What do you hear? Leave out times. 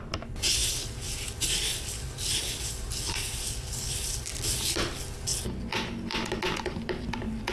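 Kitchen preparation sounds: a run of light clicks and knocks from utensils and containers.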